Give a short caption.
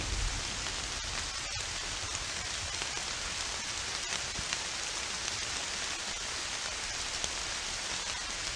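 Steady rain with rolling thunder.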